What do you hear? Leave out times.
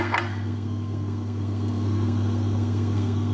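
A steady, even hum from a kitchen appliance motor, with scattered clicks and rustles of handling.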